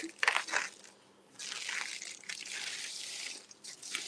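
Crinkling and rustling of the clear plastic sleeve around a rolled diamond-painting canvas as it is handled and slid out. There are a few short crackles in the first second and a longer steady rustle from about one and a half seconds in to near the end.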